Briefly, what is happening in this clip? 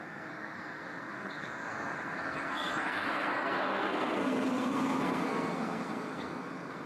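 Small birds giving a few short chirps and twitters over a steady outdoor hiss.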